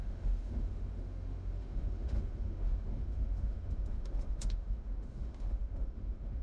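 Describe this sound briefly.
Car driving on city streets: steady low rumble of tyres and engine.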